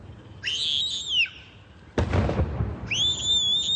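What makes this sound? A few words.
firework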